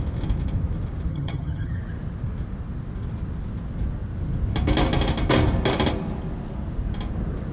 Tempelhofer Feld, Berlin - fence, metal plate rattling
a metal plate attached to the fence rattles in the wind, microphones very close.
(SD702, DPA4060)
Berlin, Germany, December 2012